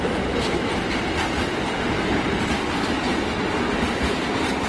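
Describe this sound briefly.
Freight train of tank containers on flat wagons rolling past at steady speed: a continuous loud rolling noise of the wagons with a steady run of wheel clicks over the rail joints and points.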